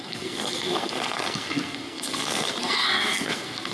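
Grappling on a foam mat during a choke defence: bodies and rashguards rubbing and scuffing as the two men shift and struggle, with strained breathing. The scuffing is heaviest about two and a half to three and a half seconds in.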